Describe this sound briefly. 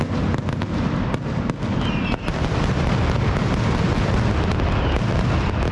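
Fallas mascletà firecracker barrage: a dense, unbroken run of bangs going off too fast to count, loud throughout.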